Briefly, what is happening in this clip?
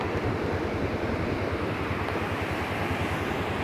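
River in heavy flood, its fast churning water making a loud, steady rush with a deep rumble underneath.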